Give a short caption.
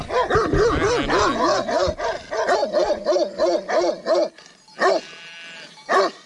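White livestock guardian dog barking repeatedly in a fast run of barks, a warning at people approaching the sheep it guards.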